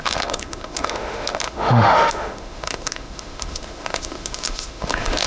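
Plastic candy bag crinkling and rustling in the hands as it is worked open, a run of short sharp crackles. About one and a half seconds in there is a brief low vocal sound, the loudest moment.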